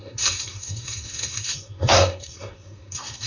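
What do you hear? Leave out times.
Aluminium foil rustling and crinkling in several bursts as it is handled.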